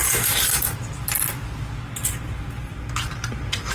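Light plastic clicks and rattles as 3D-printed counter segments are handled and slid into place in a printed plastic plate. There is a quick cluster of clicks in the first second, another brief cluster about one and a half seconds in, then a few fainter ticks.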